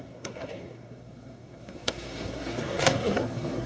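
Plastic coupling nut being unthreaded from a toilet fill valve's shank, with a few light clicks. In the second half, leftover tank water dribbles out of the opened connection onto a towel, a soft splashing that grows slightly louder.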